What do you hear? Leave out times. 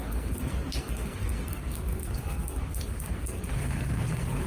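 Light rain falling onto a wet, flat rooftop surface, with scattered single drops ticking.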